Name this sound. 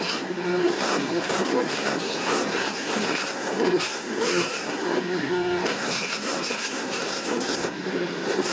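coconut grater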